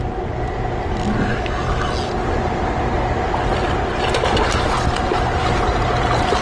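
Steady rush of spillway water. From about four seconds in, a cluster of sharp clicks and knocks.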